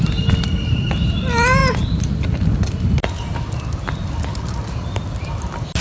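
One short animal call with a wavering, up-and-down pitch about one and a half seconds in, over a steady low background rumble.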